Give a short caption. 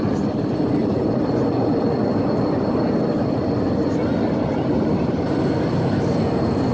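Wheels of a 15-inch-gauge miniature park railway train rumbling steadily on the rails, heard from an open passenger car.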